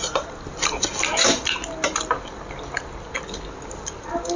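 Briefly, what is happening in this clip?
Close-up chewing and wet mouth sounds of people eating rice and fish curry by hand, with small sticky clicks and squelches as fingers mix rice on steel plates.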